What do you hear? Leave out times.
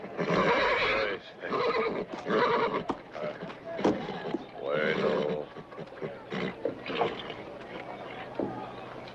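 A horse whinnying again and again and stamping its hooves as it rears and fights against a rope.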